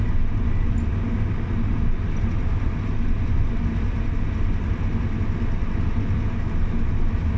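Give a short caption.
Scania OmniLink city bus heard from inside the cabin: its engine runs with a steady low drone under road noise.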